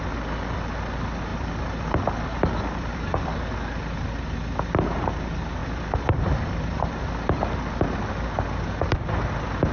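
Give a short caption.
Fireworks shells bursting.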